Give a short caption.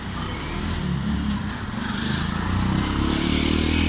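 Street traffic.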